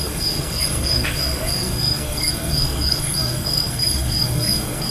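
A cricket chirping steadily, about two and a half short chirps a second, over a low steady hum.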